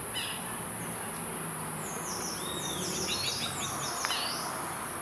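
Wild birds calling in forest: a short run of high chirps, then about two seconds in a longer series of quick, high, falling notes, over a steady background hiss of insects and outdoor ambience.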